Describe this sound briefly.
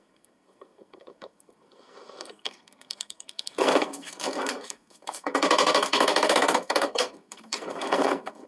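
Hand work on a wooden antique piece at a workbench: scattered clicks and knocks.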